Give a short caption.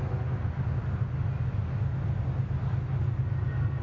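Norfolk Southern diesel freight locomotives sounding their horn in four blasts, the warning signal for a grade crossing, over the growing rumble of the locomotives' engines and wheels as the train approaches and passes close by.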